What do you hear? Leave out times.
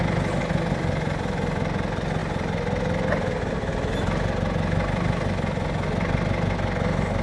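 Yale forklift engine running and revving up and down as it works at the lorry's trailer.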